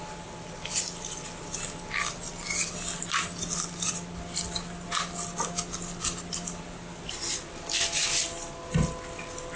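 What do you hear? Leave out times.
Gloved hands pressing crumbly cookie dough together and rolling it into a log on a silicone baking mat: soft, irregular rubbing and rustling of gloves and dough, with a few dull thumps as the dough is pressed down on the mat.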